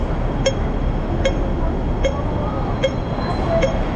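Pedestrian crossing audible signal beeping slowly, five short pitched beeps evenly spaced a little under a second apart, the slow rate that marks the red 'don't walk' phase. Steady traffic rumble runs underneath.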